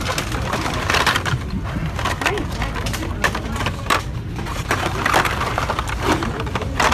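Hot Wheels blister-pack cards being flipped through and pushed along metal store pegs: irregular clicks and clacks of plastic and cardboard knocking together.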